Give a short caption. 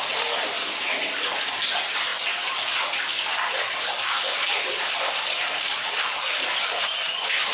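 Sandpaper scraping the tip of a hard golden shower tree seed by hand, a steady scratchy hiss: the seed coat is being scarified to break its dormancy.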